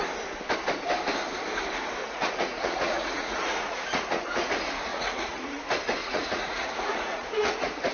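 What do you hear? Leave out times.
Grain hopper wagons of a freight train rolling past right beside the track: a continuous rumble of wheels on rail with repeated clickety-clack, the wheels striking in quick groups as each wagon's wheelsets cross the rail joints.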